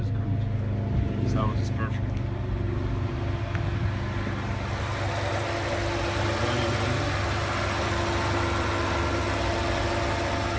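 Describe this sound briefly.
Ferrari 599 GTB's 6.0-litre V12 idling steadily.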